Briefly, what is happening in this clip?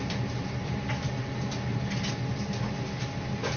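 Electrolux tumble dryer running in the last minutes of its drying cycle: a steady motor and fan hum with a thin high tone over it, and the drum tumbling the laundry with light, irregular clicks and taps.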